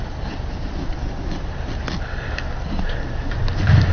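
A Bowie knife's edge shaving and scraping down a stick of frozen wood, faint, with a few small ticks as the blade bites.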